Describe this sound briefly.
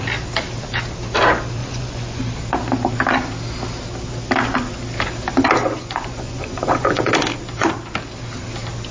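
Metal bolts clinking and knocking against a plastic pump housing as they are handled and set into their holes by hand: a scatter of irregular sharp clicks.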